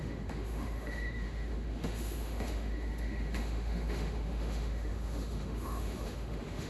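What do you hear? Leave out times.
Departing locomotive-hauled passenger train's carriages rolling slowly past over points, with a low rumble. Wheels squeal thinly now and then on the curving track, and there are a few sharp clacks over the rail joints and crossings.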